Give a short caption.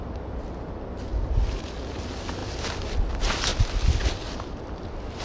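Footsteps and rustling through undergrowth and leaf litter on a forest floor, with irregular small cracks and occasional low rumbles.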